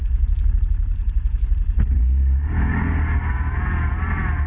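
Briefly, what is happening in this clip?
Suzuki King Quad 750 ATV's single-cylinder engine running under way, over a heavy low rumble.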